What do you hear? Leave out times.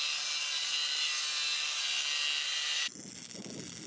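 Angle grinder with a thin cut-off disc cutting into the steel of a broadaxe head: a loud, steady, high hiss over the motor's hum.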